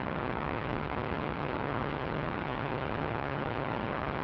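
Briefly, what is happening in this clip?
Wind rushing over the onboard camera of a Ritewing Mini Drak FPV flying wing in flight, a loud steady rush with the electric motor and propeller humming faintly underneath.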